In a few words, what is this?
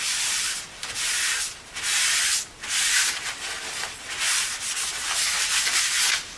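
paper towel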